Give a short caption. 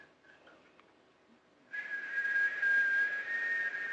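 A man whistling a steady, breathy high note.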